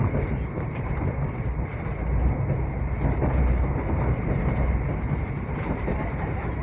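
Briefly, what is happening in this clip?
Passenger train running along the track, heard from inside the carriage: a steady low rumble that doesn't let up.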